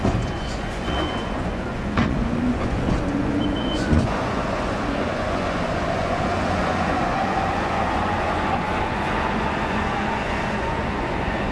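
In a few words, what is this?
engine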